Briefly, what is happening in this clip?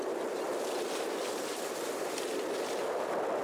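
Steady rushing noise on a small open fishing boat at sea, with wind and water.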